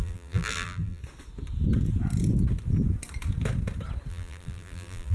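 Wind buffeting the microphone in uneven gusts, with a few sharp clicks and knocks of tools being handled, the loudest just under a second in.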